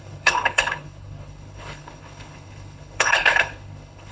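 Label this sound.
knife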